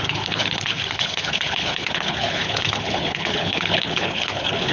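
A stream of water from a hose splashing onto a Toyota Kijang's engine bay, a dense crackling patter of water hitting metal and plastic, with a low steady hum underneath.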